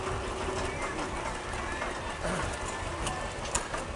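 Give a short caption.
Outdoor fairground background noise.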